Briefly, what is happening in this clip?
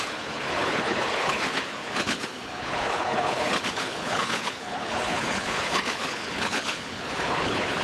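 Freight train's autorack cars rolling past, their wheels banging over a railroad diamond crossing in rapid, uneven clacks. Short high-pitched wheel squeals come and go.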